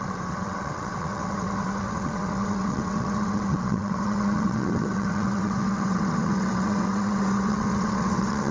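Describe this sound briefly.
John Deere 6.8L six-cylinder diesel engine of a 2004 John Deere 7220 MFWD tractor running at a steady speed.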